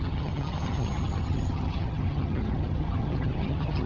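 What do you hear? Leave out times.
A vehicle engine running with a steady low hum, over street noise.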